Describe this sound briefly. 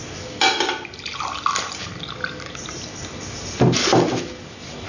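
Coffee poured from a glass coffee-maker carafe into a mug.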